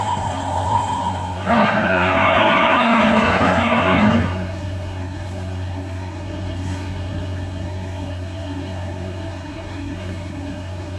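A water buffalo calls once: a single moo lasting about two and a half seconds, starting about one and a half seconds in, over a steady low hum.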